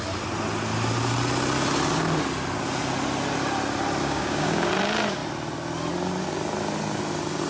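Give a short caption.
Mega truck engines running loudly and revving repeatedly, the pitch climbing and falling again several times.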